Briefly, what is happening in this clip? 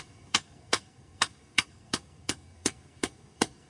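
Hammer blows on a wooden stump block: a couple of light taps.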